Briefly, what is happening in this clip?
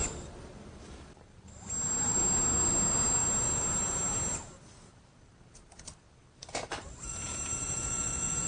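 Stepper motors of a Tokyo Electron wafer transfer robot, driven by a stepper driver from an Arduino, moving the robot's axes.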